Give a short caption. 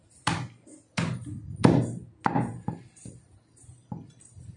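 A butcher's cleaver chopping goat meat.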